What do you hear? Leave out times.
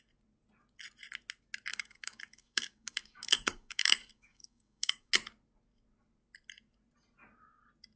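A needle scratching and picking at a brittle sugar honeycomb (dalgona) candy: irregular small clicks and crunchy scrapes, coming in bunches of rapid ticks with short pauses between.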